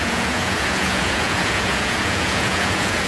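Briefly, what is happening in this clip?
Heavy rain falling hard, a steady hiss.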